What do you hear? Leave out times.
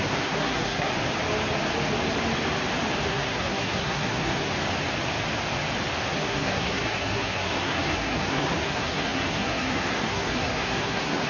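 Water fountain jets spraying up and splashing down into the fountain's pool: a steady rushing hiss of falling water.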